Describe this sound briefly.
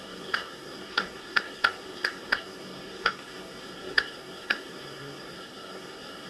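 Computer keyboard keys being typed: a dozen or so sharp, irregularly spaced keystroke clicks while BASIC commands such as LIST are entered on a Hitachi MB-S1, over a steady hiss.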